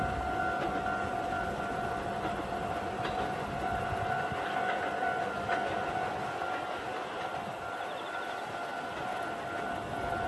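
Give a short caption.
A diesel-locomotive-hauled train approaching from a distance, heard as a low rumble under a steady high ringing tone.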